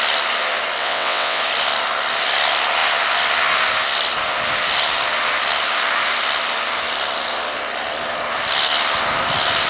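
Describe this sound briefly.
John Deere 6110 tractor's four-cylinder diesel engine running steadily under load while it pulls a working International Harvester 440 small square baler.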